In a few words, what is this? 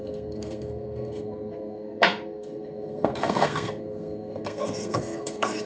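cookware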